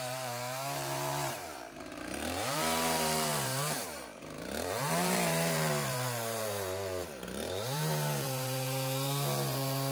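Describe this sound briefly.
Chainsaw cutting limbs from a tree, its engine revving up into the cuts and dropping back several times between them.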